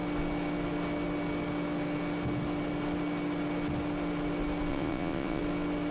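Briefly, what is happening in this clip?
Planer-thicknesser with its dust extraction running idle, no board in the cut: a steady machine hum with two constant low tones.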